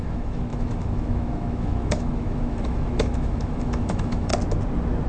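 Computer keyboard typing: irregular, scattered key clicks over a steady low hum.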